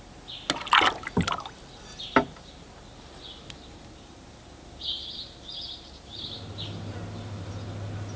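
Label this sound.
pouring glaze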